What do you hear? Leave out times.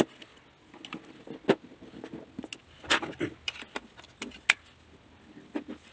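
Hard plastic parts of a toy RC car click, rattle and scrape as they are handled and fitted together.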